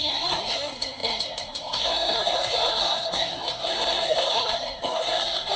:halabja: :radio dange nwe: - one